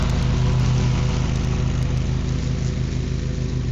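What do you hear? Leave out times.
Scag zero-turn mower running steadily with its deck blades mulching leaves. It gets louder.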